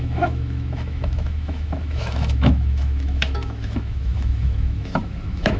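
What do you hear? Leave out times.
Plastic tire levers prying a mountain-bike tire bead over the rim against a CushCore insert: irregular sharp clicks and knocks of lever on rim, with rubbing of tire rubber.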